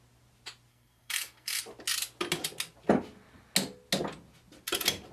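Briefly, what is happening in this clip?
Micrometer-style ratcheting torque wrench tightening ring gear bolts toward 80 foot-pounds. Two single clicks come first.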